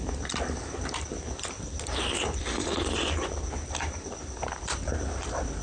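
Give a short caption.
Close-miked chewing and lip smacking of a person eating mutton curry with rice by hand, with many sharp wet clicks, along with the soft squish of fingers mixing rice into the gravy on the plate.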